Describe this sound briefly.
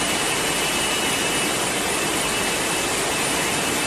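Steady, loud machine noise with a constant high whine running through it and no pauses.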